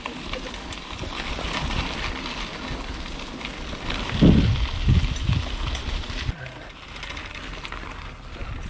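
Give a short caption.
Mountain bike rolling over a dirt trail, heard from a handlebar-mounted camera: tyre noise and bike rattle under wind buffeting the microphone.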